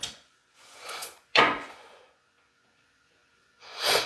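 Tarot cards handled on a wooden tabletop: a few short rustles and soft knocks as a card is laid down and the deck is set aside, with quiet gaps between.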